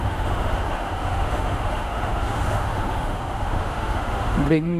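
Royal Enfield Himalayan motorcycle riding in dense city traffic: a steady rumble of its engine mixed with the surrounding traffic noise.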